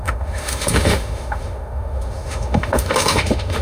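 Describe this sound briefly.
Blows of a hand tool striking a clay-daubed timber cabin wall, knocking loose clay and wood.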